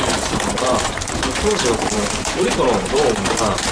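Repeated sharp camera shutter clicks, several a second and irregular, over a man's faint off-microphone question.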